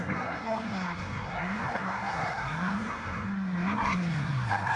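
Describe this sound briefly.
Drift car's engine revving up and down over and over through the drift, with its tyres squealing and skidding on the asphalt.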